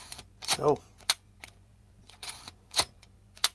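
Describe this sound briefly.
Scattered sharp clicks and light handling noises from an Olympus 35 RD rangefinder camera being worked by hand.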